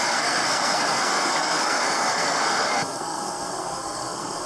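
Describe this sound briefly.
Steady rush of a mountain headwater stream tumbling over rocks and small cascades.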